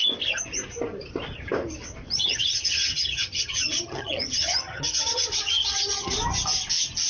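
Small aviary birds chirping, with rustling and scraping from about two seconds in as a hand works inside the cage at a nest.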